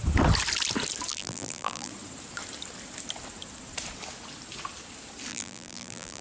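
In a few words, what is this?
water splashing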